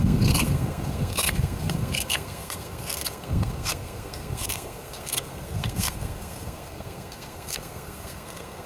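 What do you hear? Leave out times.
Habilis Bush Tools Trapper knife shaving wood to taper a bow-drill spindle to a point.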